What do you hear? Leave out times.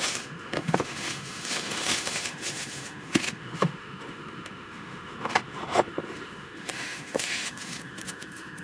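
Packaging being handled and opened: cardboard box flaps and bubble wrap rustling, crinkling and tearing, with many scattered clicks.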